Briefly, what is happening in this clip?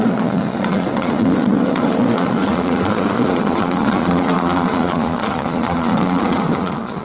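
Model train running past, a small tank locomotive hauling coaches: a steady motor hum with frequent clicks and rattle of the wheels on the track.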